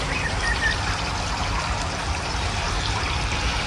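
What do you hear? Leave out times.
Light rain falling steadily on okra leaves, a faint, even hiss.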